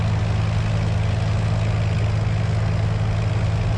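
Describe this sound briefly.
A heavy engine running steadily at a constant speed, a deep unchanging hum for the whole stretch.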